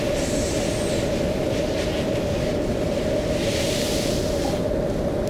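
A steady low hum with a constant mid-pitched tone held throughout, and a short knock near the end.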